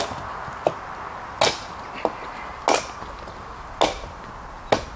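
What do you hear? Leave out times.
Hultafors Hunter's Axe chopping the branches off a felled tree trunk.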